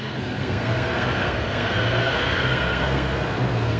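Corrugated cardboard production line (corrugator) running, with the board moving on its conveyor belts: a steady machine noise with a low hum.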